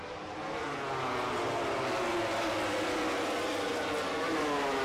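Several MotoGP race bikes' four-cylinder engines running hard as they go through a corner, growing louder over the first second and then staying loud. The engine notes overlap and their pitch falls gradually in the second half.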